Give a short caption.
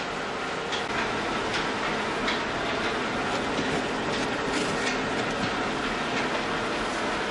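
Old mill's millstones running.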